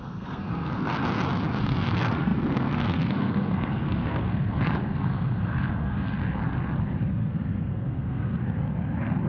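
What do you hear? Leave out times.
The twin General Electric F110-GE-129 turbofans of a Boeing F-15QA Eagle running in afterburner.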